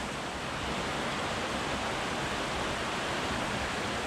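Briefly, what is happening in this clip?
Steady rushing of a small mountain stream cascading over rocks into a pool.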